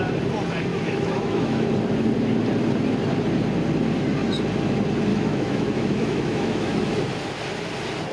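Sightseeing boat's engine running steadily under way, a constant hum with water noise. Its deepest rumble drops away near the end.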